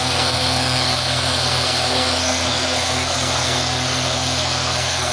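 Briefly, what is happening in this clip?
OV-10 Bronco's Garrett T76 turboprop engine running on the ground with its propeller turning: a steady propeller drone under a high turbine whine.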